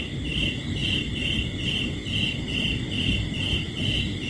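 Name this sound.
cricket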